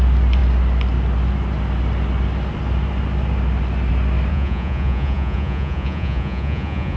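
Steady low hum of the arena's background noise, with a few faint clicks in the first second.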